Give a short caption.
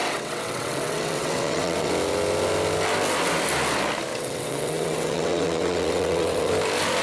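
Morbark M15R drum wood chipper chipping a large log. The engine's pitch sags under load and recovers again and again as the feed wheels pull the log into the drum, with repeated loud bursts of crunching, splintering wood.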